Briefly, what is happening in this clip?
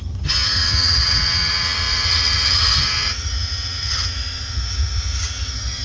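A vehicle's side door shut with one loud thud.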